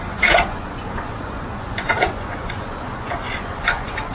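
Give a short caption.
Irregular metallic clicks and ticks of an Allen key being turned and reseated in the heads of saddlebag bracket bolts as they are tightened. The clicks are scattered and uneven.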